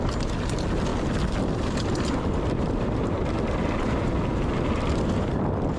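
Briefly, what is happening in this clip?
Wind buffeting the camera microphone and knobby tyres rumbling over a dirt trail as a mountain bike rides downhill.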